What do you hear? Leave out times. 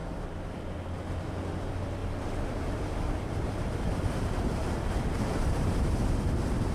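Motorcycle engine running while the bike is ridden, under wind rushing over the microphone.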